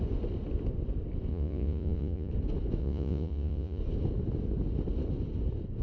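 Skateboard wheels rolling fast over concrete with wind buffeting the camera's microphone: a loud, steady rumble.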